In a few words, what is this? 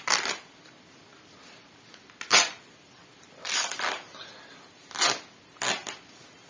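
fabric tearing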